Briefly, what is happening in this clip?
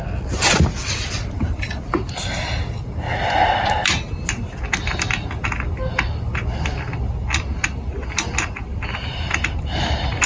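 Scattered light metallic clicks and taps of a Honda Helix scooter's clutch-shoe assembly and spring-loaded driven pulley being pressed down and turned by hand, to compress the spring and start the retaining nut. A few sharper clicks stand out.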